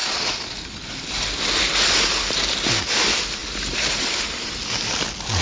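Dry fallen leaves rustling and crackling as they are brushed aside and shifted under a crouching person, a dense rustle that rises and falls in swells.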